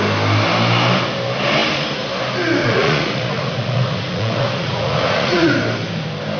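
Steady low engine-like mechanical hum, with a short falling sweep in pitch about every three seconds.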